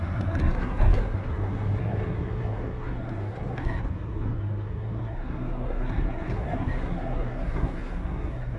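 A vehicle's engine running as it drives over a rough, muddy woods trail: a steady low rumble, with a couple of sharp knocks from bumps about half a second in.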